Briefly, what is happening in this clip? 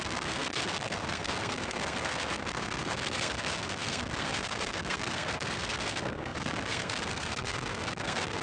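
Steady wind rush over an action camera's microphone on a motorcycle moving at highway speed, with road noise mixed in.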